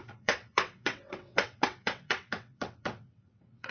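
A quick run of sharp taps on the laptop by hand, about four a second and a dozen or so in all, fairly even in pace.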